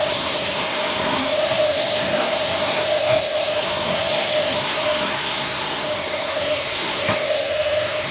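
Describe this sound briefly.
Vacuum cleaner running steadily: a constant motor whine over a rush of air.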